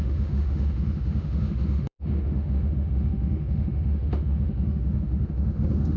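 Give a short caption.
1999 Harley-Davidson Fat Boy's 1340 cc Evolution V-twin running under way, a steady low, loud exhaust note heard from the rider's seat.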